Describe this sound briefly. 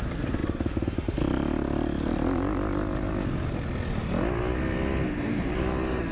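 2023 KTM 250 SX-F's single-cylinder four-stroke engine being ridden hard on a motocross track, heard from on the bike. Its pitch climbs and drops again and again with throttle and gear changes.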